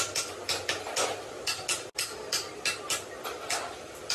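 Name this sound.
hammer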